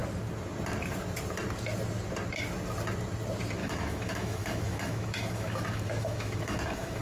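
Wooden spatula stirring a thick dal-and-masala mixture in an aluminium pressure cooker, with irregular scrapes and taps against the pot. A steady low hum runs underneath.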